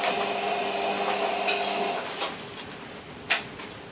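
Light plastic clicks and taps from a replacement keyboard being handled and fitted onto an Asus Eee PC netbook's chassis, the sharpest click about three and a half seconds in. A faint steady hum underneath fades out about halfway through.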